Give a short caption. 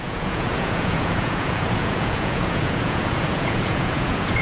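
Steady, even rush of river water around an inflatable raft.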